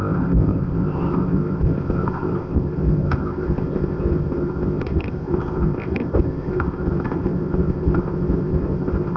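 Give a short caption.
Steady wind and road rumble picked up by a bicycle-mounted camera's microphone as a road bike climbs slowly, with a few scattered sharp clicks.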